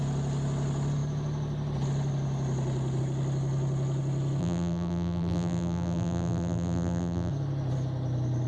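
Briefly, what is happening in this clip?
Crawler tractor engine running steadily while the machine wades through deep water.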